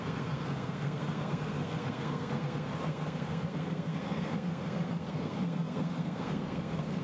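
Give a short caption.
Air blower of a waste-oil drip-burner furnace running steadily, forcing air into the 60-litre drum furnace as the oil-soaked paper inside burns and the fire lights up, a loud, even low rush with no breaks.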